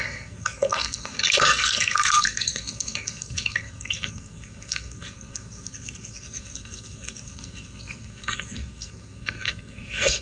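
Bath water splashing and dripping in a sink as a capuchin monkey is washed: a louder splash about one and a half seconds in, then faint drips and small splashes, and a short burst of noise near the end.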